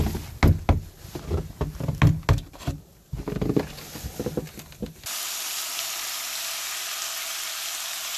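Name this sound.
frying bacon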